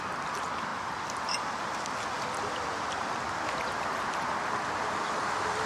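Radio-controlled racing boats running at speed, their small engines giving a distant, steady buzz, with a faint wavering whine coming in about halfway through.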